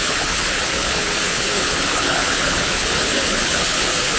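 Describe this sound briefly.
Steady, even background hiss of a large indoor aviary hall, with no distinct bird calls or sudden sounds standing out.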